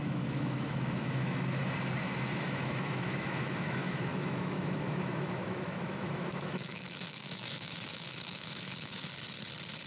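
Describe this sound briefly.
Black Cat Iron Maiden fireworks fountain spraying sparks with a steady hissing rush.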